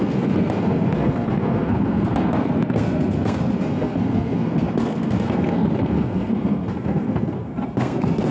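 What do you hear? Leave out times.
Fireworks display in full barrage.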